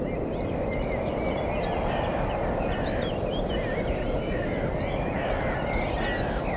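Many small birds chirping and twittering together, faint, over a low steady rumble of background noise.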